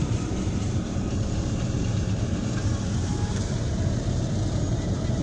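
Heavy hail hitting a car's roof and windshield, heard from inside the cabin as a loud, dense, steady din.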